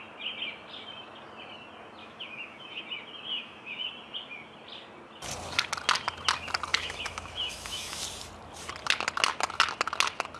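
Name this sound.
spray can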